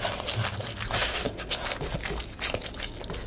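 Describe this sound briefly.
Close-miked eating sounds: chewing and biting of pork belly curry and rice, with many wet mouth clicks and smacks. Fingers squish and mix curry-soaked rice on the metal tray between mouthfuls.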